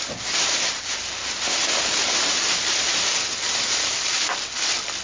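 Thin plastic shopping bag rustling and crinkling as hands rummage inside it and pull an item out.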